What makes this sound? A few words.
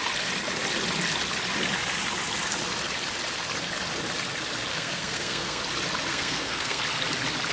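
waterfall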